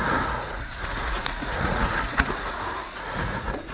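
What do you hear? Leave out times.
Mountain bike rolling down a steep dirt trail covered in leaves: tyres crunching over dirt, leaves and rocks, with frequent short clicks and knocks as the bike rattles over the rough ground.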